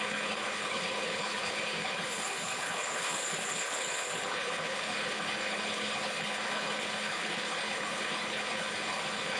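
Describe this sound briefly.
Quorn tool and cutter grinder running steadily, its motor and coarse straight wheel giving a hum made of many steady tones.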